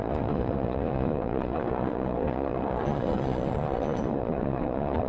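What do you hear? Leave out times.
Passenger train rolling out through station trackwork, heard from an open carriage window: steady wheel and rail noise as it runs over the points.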